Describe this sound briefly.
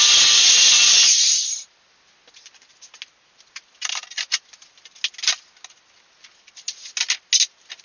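Circular saw cutting through a plywood sheet along a clamped aluminium straightedge guide.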